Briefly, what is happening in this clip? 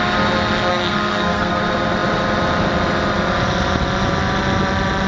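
DJI Phantom 1 quadcopter's brushless motors and propellers running in flight, a steady multi-tone whine heard up close from a camera mounted on the drone. The pitch wavers and glides slightly as the motor speeds shift to steer and hold height.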